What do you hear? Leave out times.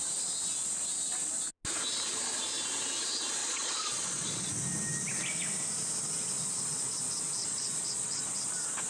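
Steady high-pitched insect chorus of summer crickets or cicadas.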